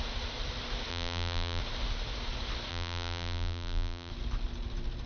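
Split-flap message board clattering as its flaps spin through the letters. The rapid rattle thins to a few scattered clicks about three and a half seconds in, as the message settles. A steady low hum runs underneath.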